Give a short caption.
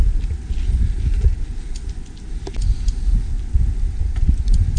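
Wind buffeting a bike-mounted camera's microphone while riding, a loud unsteady low rumble with small rattling clicks from the bicycle on the road.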